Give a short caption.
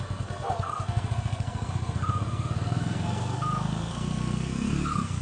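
Outdoor background: a steady low engine drone.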